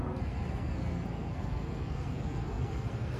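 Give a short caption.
Steady outdoor city noise: a low traffic rumble with no distinct events.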